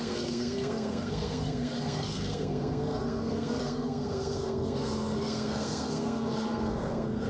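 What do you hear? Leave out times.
Offshore racing powerboat's engines running at high speed, a loud steady drone whose pitch wavers slightly, with a hiss over it.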